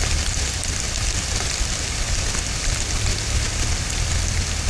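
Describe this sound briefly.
Trail-camera audio.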